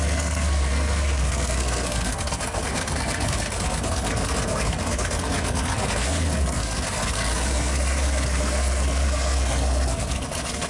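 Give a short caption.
1958 Ford pickup's engine idling and creeping along at low revs, its deep low note stepping up and down a few times as the throttle changes.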